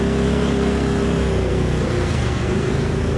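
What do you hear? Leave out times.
ATV engine running under way, its revs rising and falling as the throttle changes.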